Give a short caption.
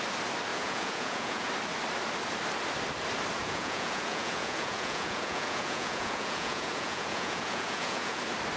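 Steady rushing whitewater of a standing river wave, churning continuously, with wind on the microphone.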